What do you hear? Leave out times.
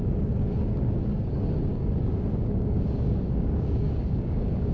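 Jet aircraft in flight.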